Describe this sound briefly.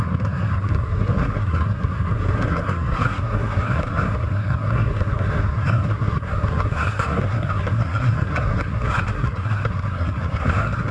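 Steady freefall wind noise buffeting a helmet-mounted action camera's microphone.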